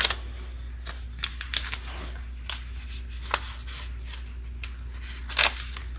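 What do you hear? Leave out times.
Paper-backed Lego sticker sheet being handled and a sticker peeled off its backing: quiet crinkling and peeling rustles with scattered small clicks.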